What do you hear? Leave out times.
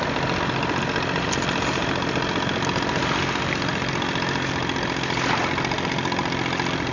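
A boat engine running steadily: an even, unbroken drone with a steady hum.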